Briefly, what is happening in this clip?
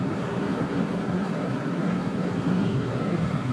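Tour helicopter in flight, heard from inside the cabin: a loud, steady drone of engine and rotor noise with a faint steady whine above it.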